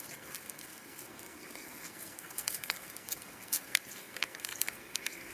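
Dry grass stalks and twigs crackling and snapping in scattered sharp clicks as someone moves through dry scrub, the clicks growing more frequent about halfway in, over a faint steady high hum.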